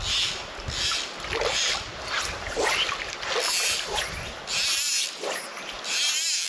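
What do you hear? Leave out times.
River water splashing and sloshing in irregular bursts, as from wading over rocks in a shallow river.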